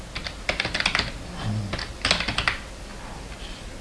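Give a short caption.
Typing on a computer keyboard: keystrokes come in short, irregular clusters with brief pauses between them.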